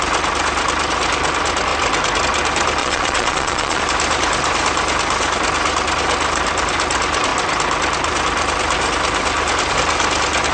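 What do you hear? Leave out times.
Model tractor's motor running steadily with an even, unbroken hum as the miniature tractor pulls a plough through sand.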